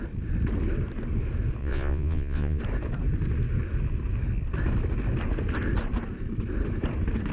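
Wind buffeting the microphone over the rolling rattle of a mountain bike, a Santa Cruz Hightower 29er, riding down a wet, rocky trail. Scattered clicks and knocks from the tyres and bike hitting rocks sound throughout.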